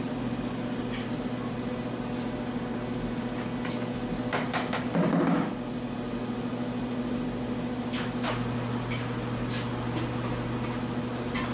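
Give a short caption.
A steady mechanical hum fills the room.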